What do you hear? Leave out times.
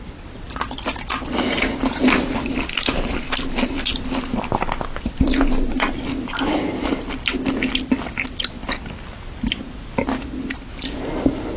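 Close-miked chewing and biting of soft, chewy steamed potato dumplings.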